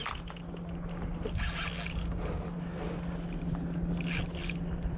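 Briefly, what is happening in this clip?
Fishing tackle being worked aboard a kayak during jigging.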